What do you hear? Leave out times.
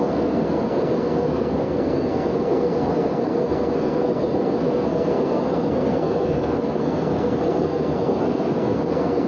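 Steady cabin roar of an Airbus A320 in flight, heard from a window seat over the wing: engine noise and airflow, with a steady hum running through it.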